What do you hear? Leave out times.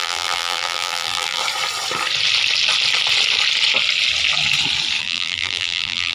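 Fish pieces frying in hot mustard oil in a kadai.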